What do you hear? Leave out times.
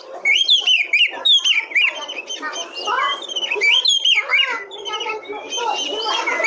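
Oriental magpie-robin (kacer) singing.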